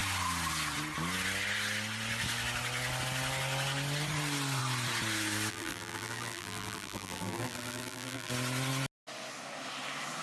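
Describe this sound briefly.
Drift cars sliding with tyres squealing and engines revving, in three separate clips.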